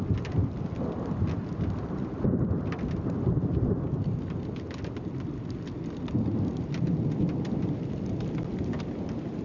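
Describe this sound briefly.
Scattered raindrops ticking in a quiet night.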